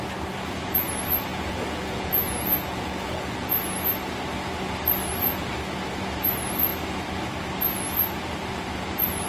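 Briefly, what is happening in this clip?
Steady roar of a commercial kitchen exhaust hood fan and gas range, with a low steady hum.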